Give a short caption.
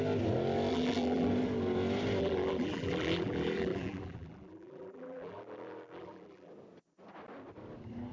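Off-road truck engines revving hard under full throttle, pitch rising and falling.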